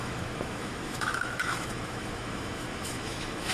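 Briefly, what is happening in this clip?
Metal sword fittings clinking and tapping as they are handled and fitted onto a sword.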